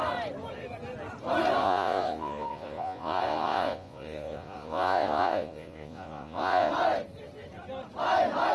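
Large protest crowd shouting slogans in unison, a loud chorus of voices every second or two with quieter stretches between.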